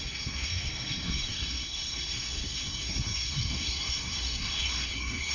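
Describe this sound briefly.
Norfolk & Western 611, a J-class 4-8-4 steam locomotive, rolling around a curve toward and past the listener.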